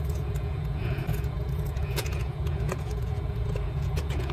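Thin plastic pry card scraping and clicking against the edge of a smartphone's plastic back cover as it is worked under the cover to part the adhesive, a few light clicks, the sharpest about two seconds in, over a steady low hum.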